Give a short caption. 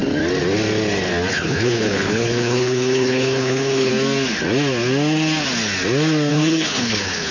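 Enduro dirt-bike engine revving up and down as it is ridden over a muddy, rutted trail, the pitch climbing and dropping again and again.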